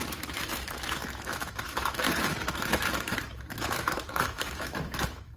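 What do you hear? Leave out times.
Continuous crinkling and scratchy rubbing handling noise from hands working at the top of a motorcycle fork leg during a fork rebuild.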